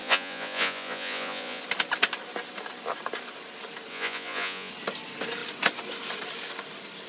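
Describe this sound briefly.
Large flat cardboard boxes being handled and shifted about, with irregular knocks, taps and scrapes of cardboard.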